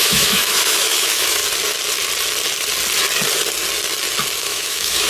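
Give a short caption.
Diced onions sizzling in hot oil in a stainless steel Instant Pot inner pot, cooked soft and ready. A silicone spatula scrapes and taps against the pot as the onions are pushed together and scooped out.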